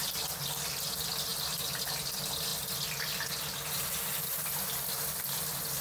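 Halved petai (stink beans) sizzling steadily in hot oil in a wok, with fine crackling, as they fry.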